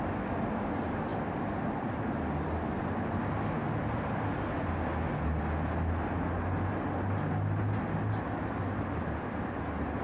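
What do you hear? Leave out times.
Background road traffic noise.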